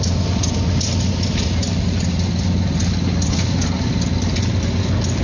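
An engine running steadily: a low, even hum with faint light ticks over it.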